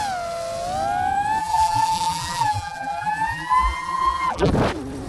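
FPV racing-style drone's electric motors and propellers whining at high speed. The pitch rises and falls with the throttle. About four and a half seconds in it drops sharply, a short rush of air noise follows, and then the whine picks back up.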